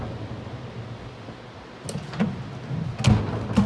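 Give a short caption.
Door of a 1983 Amana Radarange microwave oven being opened and shut, the latch and door interlock switches clicking and the door knocking against the frame. There are several sharp clicks and knocks.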